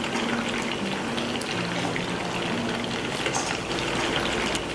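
Steady hiss from a nonstick frying pan on a lit gas burner as a ladle of cooking oil is poured in and starts to heat.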